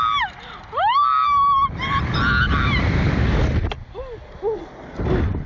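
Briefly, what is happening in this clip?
A slingshot-ride rider screaming.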